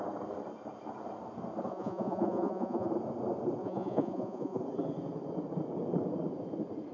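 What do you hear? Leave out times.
Thunder.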